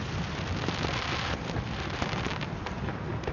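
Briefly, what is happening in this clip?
Aerial fireworks display: a dense barrage of shell bursts and crackles over a continuous rumble.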